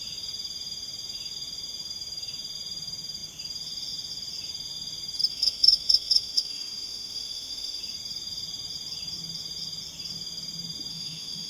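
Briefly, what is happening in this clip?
Night forest chorus of insects and frogs.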